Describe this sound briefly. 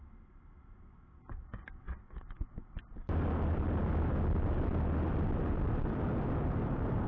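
Riding noise on a Bajaj Discover motorcycle: a steady low engine and road rumble.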